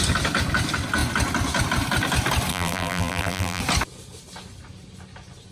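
Single-cylinder diesel engine of a two-wheel walking tractor pulling a trailer through mud, running loud with a rapid knocking beat. About four seconds in, the sound drops abruptly to the fainter engine sound of a line of such tractors farther off.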